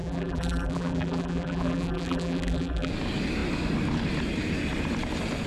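Wind buffeting an action camera's microphone, mixed with the rumble and hiss of mountain bike tyres rolling over a dirt trail; the hiss grows stronger from about one and a half seconds in.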